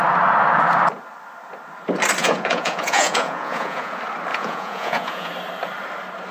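A kitchen blender's motor runs with a steady whir, then cuts off abruptly about half a second in. After a short quiet comes a quick cluster of clicks and knocks from a screen door being handled, then a few faint taps.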